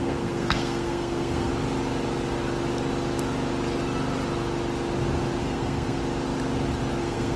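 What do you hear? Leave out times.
Steady mechanical hum holding a few low tones.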